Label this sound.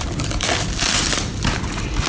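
plastic wrap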